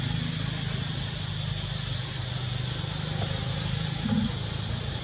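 Steady low motor hum with a faint high hiss above it, and a short low sound about four seconds in.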